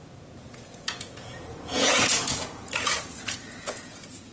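Sliding paper trimmer blade drawn through card stock about two seconds in: a short rasping cut. A few light clicks from handling the trimmer and card come before and after it.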